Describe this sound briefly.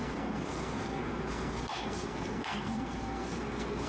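Hands handling and fitting the aluminium back cover of a Wacom Cintiq Companion 2 tablet: a few scattered light taps and clicks over a steady background hiss.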